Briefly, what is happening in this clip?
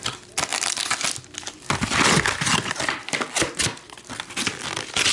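Clear plastic shrink wrap crinkling and tearing as it is stripped off trading-card boxes, with foil card packs rustling, in irregular bursts.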